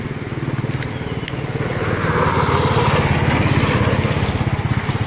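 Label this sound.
motorcycle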